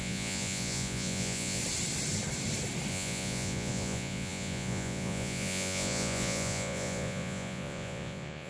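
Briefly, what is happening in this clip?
Intercity passenger train hauled by E414 electric locomotives passing at speed.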